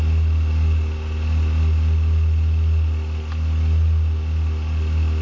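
Ferrari F355's 3.5-litre V8 idling steadily.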